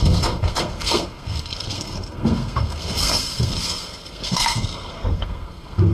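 Gear and feet rattling, scuffing and clicking against the plywood walls and concrete floor of a bunker as a player shifts position, with one sharp loud crack about three-quarters of the way through.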